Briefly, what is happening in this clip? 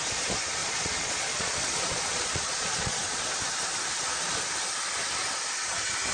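Portable CNC plasma cutter's torch cutting through metal plate: a loud, steady hiss from the plasma arc.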